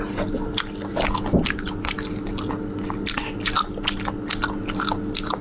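A person chewing and biting sea snails in chili oil, with many sharp wet mouth clicks and smacks, several a second.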